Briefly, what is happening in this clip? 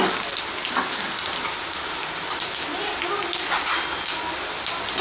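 Mustard seeds, urad dal and dried red chillies sizzling in hot oil in an aluminium kadai during a South Indian tempering, with many scattered sharp crackles over a steady sizzle.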